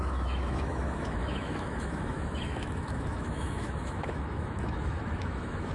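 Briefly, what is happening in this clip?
Outdoor street ambience.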